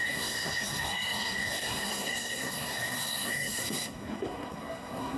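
Electric band saw cutting through the flesh of a large bagair catfish, with a steady high whine from the blade. The whine cuts off suddenly about four seconds in, leaving a lower hum from the running saw and a couple of knocks.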